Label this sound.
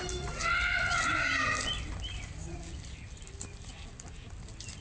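corn shelling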